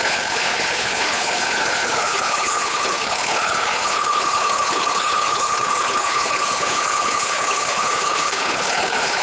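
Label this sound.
sawmill engine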